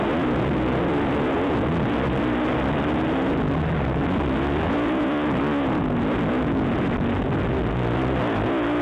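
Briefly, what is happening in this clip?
Motocross bike engine heard up close from the bike itself, running hard and very loud throughout. Its pitch rises and falls repeatedly as the rider opens and closes the throttle through the course.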